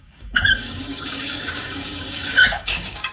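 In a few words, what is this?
water tap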